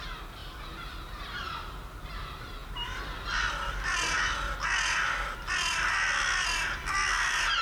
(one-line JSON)
{"title": "Birds in centre The Hague - Seagulls, Crows and Jackdaws", "date": "2016-06-19 11:30:00", "description": "An 'aerial battle' above my house between seagulls, crows and jackdaws.\nBinaural recording", "latitude": "52.08", "longitude": "4.31", "timezone": "Europe/Amsterdam"}